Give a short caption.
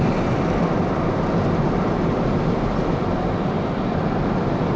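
Steady road noise inside a moving car's cabin: tyres on asphalt and the engine at an easy cruise.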